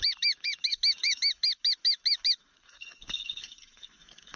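A bird giving a rapid series of about fourteen sharp, high calls, about six a second, which stop about two and a half seconds in; then faint clicks and rustling.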